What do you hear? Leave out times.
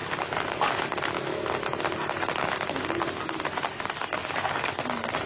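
Hands and legs splashing and squelching through shallow muddy water, with a steady dense crackle of small clicks and drips.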